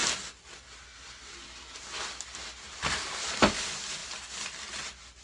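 Fabric rustling and handling noise as a padded bassinet insert is pressed down and smoothed into a playard frame, in several soft swishes, with one sharp knock about three and a half seconds in.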